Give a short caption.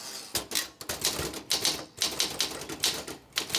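1950s Olympia manual typewriter typed on fast.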